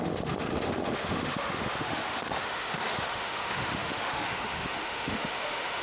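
Rustling handling noise close to the microphone at first, then a steady hiss with a few sharp clicks.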